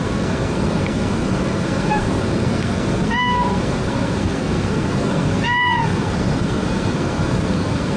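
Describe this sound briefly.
A cat in a soft mesh pet carrier meowing repeatedly on a car ride.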